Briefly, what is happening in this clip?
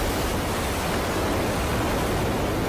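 Heavy surf and wind: a loud, steady rush of breaking waves, with no pauses or separate crashes.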